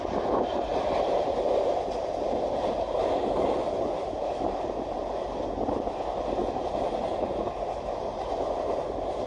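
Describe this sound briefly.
Container freight train passing close by: a steady rumble of wagon wheels on the rails, with sharp clicks as the wheels run over the junction's points and rail joints.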